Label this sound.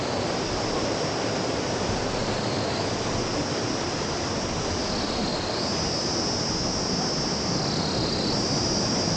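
river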